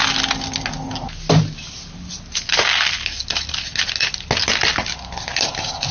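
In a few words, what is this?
foam beads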